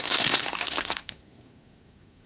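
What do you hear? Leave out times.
Small clear plastic zip bags of round diamond painting drills crinkling as they are handled, in a few short bouts with pauses between.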